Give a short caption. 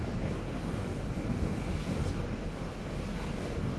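Diesel engines of an excavator and tractors running steadily, with seed potatoes pouring out of a bulk bag into a potato planter's hopper.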